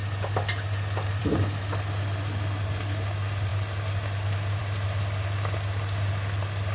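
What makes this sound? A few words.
frying food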